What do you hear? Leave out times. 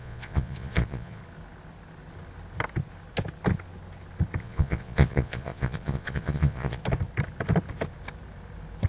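Clicks and typing on a computer keyboard.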